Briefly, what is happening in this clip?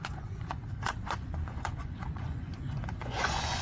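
Sharp clicks and snaps of hard plastic toy-car parts being handled and pressed together.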